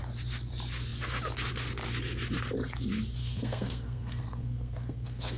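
Newborn puppies, eyes not yet open, making faint squeaks and grunts while they squirm and nurse. Soft smacking clicks run throughout, and a few brief squeaks come around the middle.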